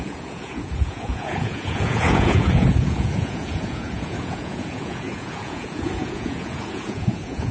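Waves of a rough sea breaking and washing onto the shore, with wind buffeting the microphone. The surf swells louder about one and a half to two and a half seconds in as a bigger wave breaks.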